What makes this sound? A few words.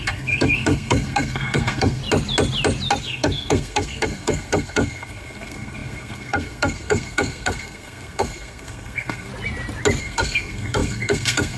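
hammer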